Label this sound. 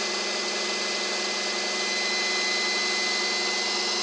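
rc helicopter rotor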